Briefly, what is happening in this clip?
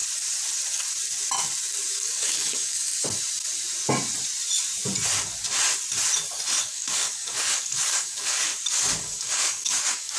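Saag paratha sizzling as it shallow-fries on a hot iron tawa, with scrapes and taps as it is pressed and turned.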